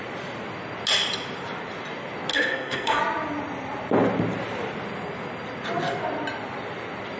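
Steel kitchen utensils and spice containers being handled: a few light clicks, a short ringing metal clink, and one sharp knock a little past halfway.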